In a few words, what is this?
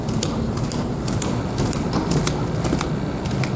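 footsteps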